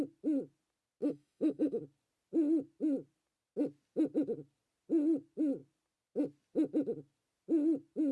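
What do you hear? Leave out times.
A spotted wood owl hooting.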